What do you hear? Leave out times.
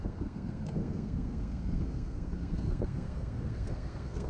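Wind buffeting the camera microphone, a steady low rumble, with a few scattered light clicks and knocks.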